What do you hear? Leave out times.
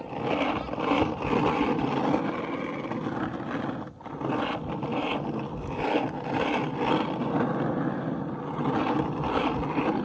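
Skateboard wheels rolling fast over rough asphalt: a loud, steady rumble.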